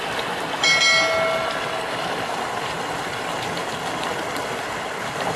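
Steady rush of river water running over rocks, with a brief high-pitched steady tone about half a second in that fades out after about a second.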